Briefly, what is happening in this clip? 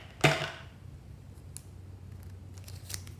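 Felt-tip marker caps clicking off and on.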